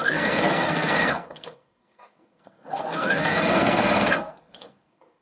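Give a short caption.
Husqvarna Viking sewing machine stitching in short runs.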